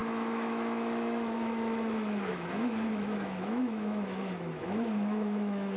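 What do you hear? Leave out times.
Honda Integra DC5's 2.0-litre four-cylinder engine at hard throttle, heard from inside the cabin. Its note climbs steadily and drops sharply at each upshift.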